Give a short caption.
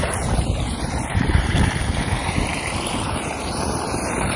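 Floodwater pouring down a street storm drain that has just been cleared of leaves, making a steady rushing swirl, with wind noise on the microphone.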